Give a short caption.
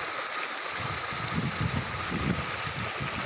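Water rushing over a small rocky waterfall in a shallow stream: a steady hiss.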